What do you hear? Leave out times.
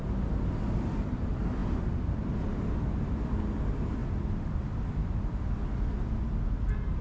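Steady city street traffic: cars and buses running past in a continuous low rumble.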